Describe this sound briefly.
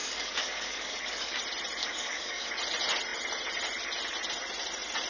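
An engine running steadily, heard as a loud, even noise.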